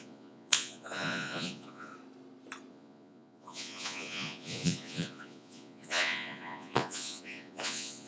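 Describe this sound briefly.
Hands slapping and brushing against each other and against clothing as sign language is performed: a string of sharp irregular clicks and taps, with soft breathy mouth sounds between them. A steady low electrical hum runs under it all.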